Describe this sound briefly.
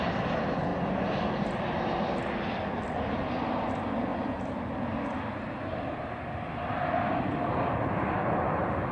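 Dassault Falcon 7X business jet on final approach, its three Pratt & Whitney Canada PW307A turbofans at low landing power giving a steady jet rush with a whine whose pitch slides slowly lower.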